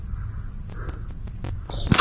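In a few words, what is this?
shotgun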